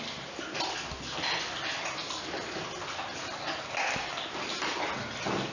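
Weimaraner puppies chewing chicken wings: scattered clicks, crunches and wet smacking, the sharpest click about four seconds in.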